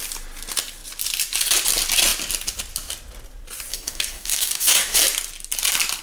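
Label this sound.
card pack wrapper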